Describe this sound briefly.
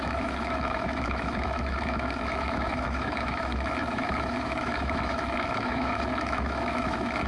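Steady, loud low rumble of wind buffeting an action camera's microphone while a mountain bike rides along a grassy trail.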